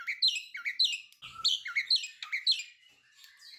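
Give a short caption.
Javan myna singing: phrases of short, sharp chirps and whistles repeated in quick runs, with brief pauses between them.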